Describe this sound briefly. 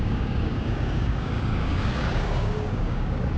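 Street traffic.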